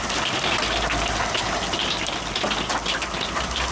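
Hail falling: many quick, sharp taps scattered over a steady hiss, with a low rumble underneath.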